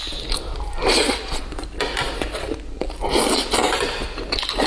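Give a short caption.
Close-miked mukbang eating sounds: wet chewing and slurping of food taken from a spicy red broth with chopsticks, in dense irregular clicks and smacks.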